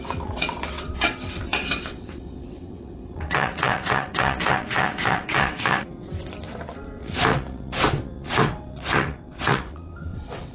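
Kitchen knife chopping on a cutting board: a few scattered cuts, then a quick run of about a dozen at roughly five a second, then five slower single cuts about half a second apart.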